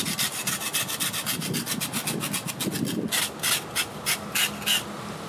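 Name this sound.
knife scraping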